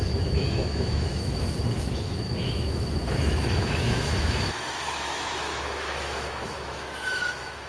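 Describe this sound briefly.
Siemens ULF low-floor tram running along the track, a continuous rumble of wheels and running gear heard on board.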